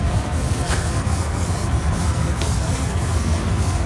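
A hand scrubbing a hard surface to wipe off mildew, rubbing back and forth in quick even strokes at about three a second.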